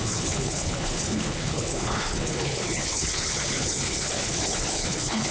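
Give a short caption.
Egg and vegetable batter sizzling steadily in hot oil in the cups of a paniyaram pan.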